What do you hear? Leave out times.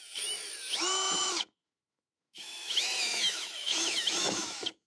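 Cordless drill spinning a 1-inch spade bit to bore a hole up through a soffit.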